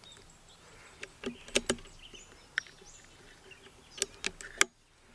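A series of sharp clicks and clacks from a rifle being handled and loaded: its action worked to chamber a round. The loudest come about one and a half seconds in and near the end. Faint bird chirps sound behind.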